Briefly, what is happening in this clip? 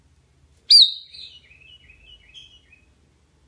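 Sooty-headed bulbul calling.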